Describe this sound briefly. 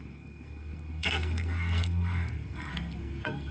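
Steel spatula stirring chicken curry in a metal kadai, scraping through the gravy and clinking sharply against the pan's sides several times, over a faint simmer.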